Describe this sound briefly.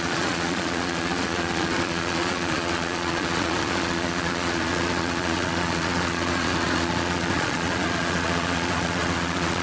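Magic Wand Nexus touch-free car wash running its high-pressure rinse: water jets spraying against a car with a steady hiss over the low, even hum of the pump machinery.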